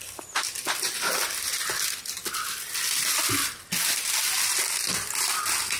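Metallic foil gift wrap being torn and pulled off a box by hand, crinkling and crackling in irregular rustles.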